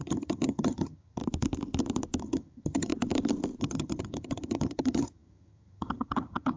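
Long fingernails rapidly tapping and scratching on an upside-down blue cup, in runs of quick clicks broken by short pauses, with a brief silence about five and a half seconds in.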